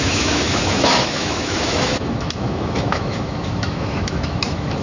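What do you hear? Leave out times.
Busy restaurant kitchen.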